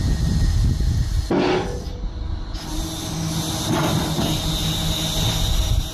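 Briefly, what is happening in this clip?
Hydraulic folding ramp of a low loader trailer unfolding and lowering to the ground, over a steady low mechanical hum.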